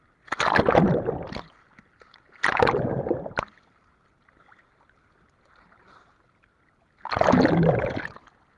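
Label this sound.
water splashing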